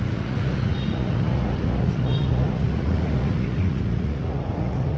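Steady low rumble of outdoor background noise, with a couple of faint, brief high tones about one and two seconds in.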